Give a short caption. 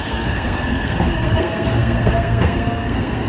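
JR West 225 series electric train pulling out and accelerating past, its traction motors whining in several slowly rising tones over the rumble and clatter of the wheels.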